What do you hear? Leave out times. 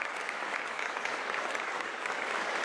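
Large audience applauding steadily.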